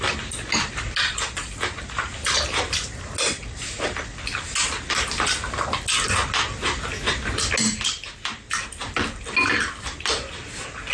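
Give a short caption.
Metal spoons and chopsticks clinking and scraping irregularly against ceramic bowls and a metal serving tray during a meal.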